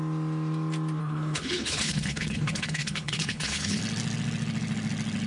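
Hot-rodded V8 in a 1974 Ford Pinto drag car being started: a steady electric whine for about two seconds, then the engine catches and runs loudly through open zoomie headers.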